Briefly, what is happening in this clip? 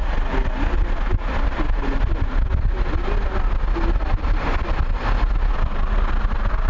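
Road and wind noise of a moving car heard from inside it: a heavy low rumble under a steady rushing.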